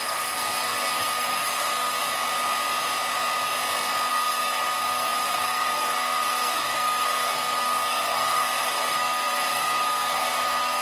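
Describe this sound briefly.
A few knocks of handling.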